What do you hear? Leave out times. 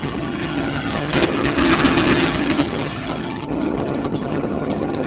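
Hard plastic wheels of a toy pit bike rolling fast down a steep, rough concrete slope.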